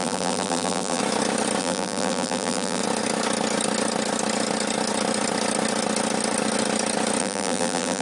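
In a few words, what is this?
engine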